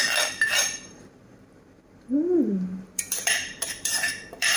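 Metal spoon clinking and scraping against an earthenware pot as dressing is ladled out. The clinks ring and come in two runs, a few near the start and a quicker series through the second half. A short hum rises and falls in pitch in the gap between them.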